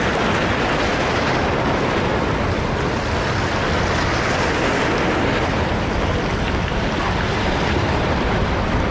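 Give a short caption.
Sea waves washing at the shore with wind buffeting the microphone.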